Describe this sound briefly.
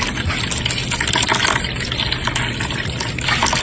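Cat water fountain trickling steadily, its stream falling from the spout into the bowl, with scattered small splashes and clicks as cats paw at the water and drink from the spout.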